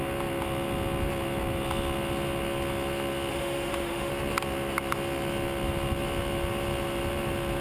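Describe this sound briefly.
VeloSoleX moped's small two-stroke engine running steadily at cruising speed, a constant droning whine that holds the same pitch.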